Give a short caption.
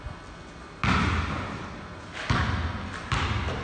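Basketball bouncing on a concrete floor: about five separate, unevenly spaced bounces, each with a long echo in a large, bare garage bay.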